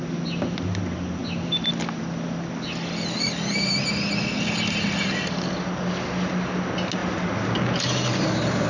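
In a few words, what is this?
motorboat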